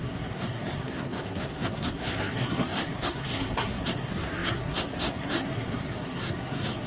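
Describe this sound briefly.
Pencil scratching on sketchbook paper in many short strokes, faint.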